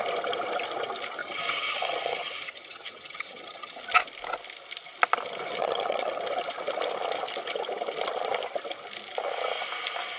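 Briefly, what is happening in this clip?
Water bubbling and sloshing heard underwater through the camera's housing.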